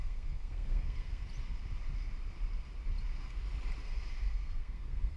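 Wind buffeting the camera's microphone in a constant low rumble, over the hiss and splash of waves rushing along the hull of a heeled sailing yacht under way in rough water.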